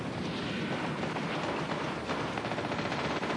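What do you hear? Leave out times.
Rapid gunfire in a film shootout.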